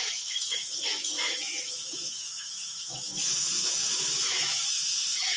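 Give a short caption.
Vegetables frying in oil in a hot steel wok: crackling and sizzling.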